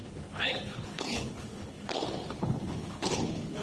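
Padel ball being hit back and forth in a rally: sharp pops of solid rackets striking the ball and the ball meeting the court's glass walls, four hits spaced roughly a second apart.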